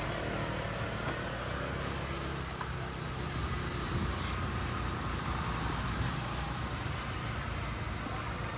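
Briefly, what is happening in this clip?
Street traffic: motor scooters running and passing close by over a continuous low rumble of traffic.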